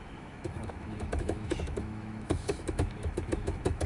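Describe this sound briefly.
Typing on a computer keyboard: quick runs of irregular keystroke clicks with a couple of brief pauses.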